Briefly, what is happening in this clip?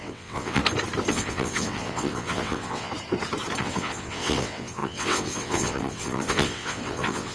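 Boxer puppies and an adult boxer playing: a continuous jumble of small puppy whines and dog noises, mixed with irregular clicks of paws and claws scrabbling on wooden deck boards.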